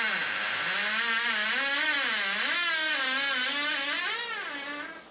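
A single wailing tone that slides slowly up and down in pitch with a quick wobble, fading away about five seconds in.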